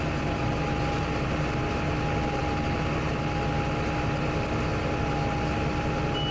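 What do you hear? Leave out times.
John Deere 8100 tractor's six-cylinder diesel running steadily, heard from inside the cab while pulling the baler, with a steady whine over the engine.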